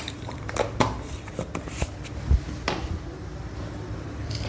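A series of light clicks and taps from handling a plastic jar and spoon as sugar is spooned over soaked jowar grains in a steel pan, over a steady low hum.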